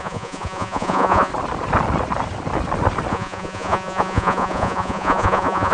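Wind buffeting the microphone on the open deck of a tour boat underway, over the low rumble of the boat moving through the water; the gusts swell and fade unevenly.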